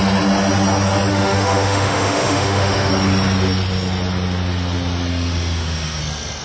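Twin turboprop engines of a DHC-6 Twin Otter running as the plane moves along the runway: a steady low propeller drone with a faint high turbine whine, fading away through the second half.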